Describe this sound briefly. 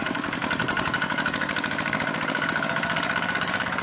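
Single-cylinder diesel engine of a two-wheel walking tractor running steadily as it pulls a loaded trailer through mud.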